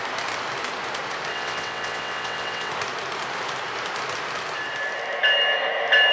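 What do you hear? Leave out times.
O-scale model coal hoppers rolling past on the track with a steady rush of wheel noise.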